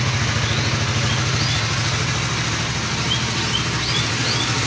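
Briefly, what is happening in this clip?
Motorcycle engine idling steadily.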